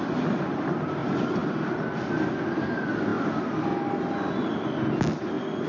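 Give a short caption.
R188 subway train running at speed on elevated track, heard from inside the car: a steady rumble of wheels on rail with a low hum.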